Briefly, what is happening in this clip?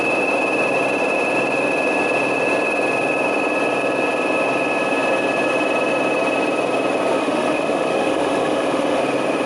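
Helicopter turbine engine and rotor running steadily as it comes down to land on glacier snow, with a high whine that sinks slightly in pitch.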